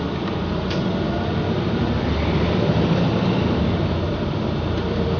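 Iveco Crossway city bus's engine running with road and body rumble, heard from inside the passenger cabin, growing louder over the first few seconds as the bus pulls away from a stop. A short click about a second in.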